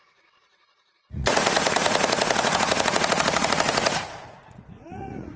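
Fully automatic AR-15-style rifle firing one continuous burst of rapid, evenly spaced shots lasting about three seconds, starting about a second in, with the echo fading after it stops.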